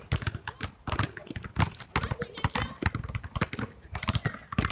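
Several basketballs being dribbled on an asphalt court at once, many overlapping bounces at irregular intervals.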